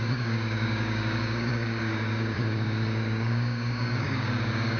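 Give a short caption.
FPV quadcopter's electric motors and propellers buzzing, the pitch rising and falling as the throttle changes, with brief dips where the throttle is cut.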